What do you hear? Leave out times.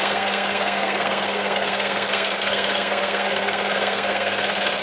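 Super 8 film projector running.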